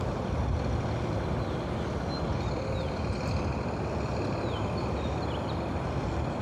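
Recycling truck's engine running steadily, a low even rumble, with a few faint high chirps over it.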